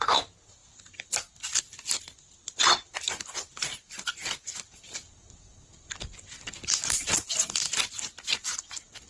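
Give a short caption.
Slime squeezed out of soft plastic pumpkin-shaped cups into a bowl of glossy slime: irregular sticky clicks, crackles and squelches in short clusters, with quiet gaps between.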